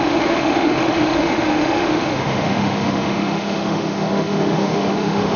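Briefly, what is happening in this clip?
Briggs & Stratton 5 HP single-cylinder engine running steadily at speed, driving a chipper-shredder, with the level swelling slightly now and then.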